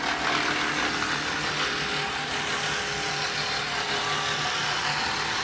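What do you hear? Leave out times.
Electric dowel-making machine (wood rounding machine) running, its cutter head shaving a square wooden stick into a round dowel as the stick is fed through by hand.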